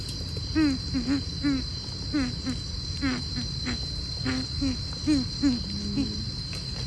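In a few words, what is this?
coucal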